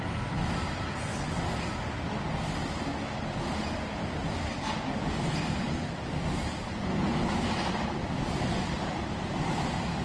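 Double-stack container cars of a Norfolk Southern intermodal freight train rolling over a steel girder bridge: a steady rumble of wheels on rail.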